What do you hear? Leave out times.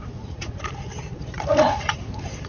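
Dry mud balls crushed and crumbled by hand: irregular gritty crunches and crackles as the balls break, with powder and grit sifting down into a plastic tub.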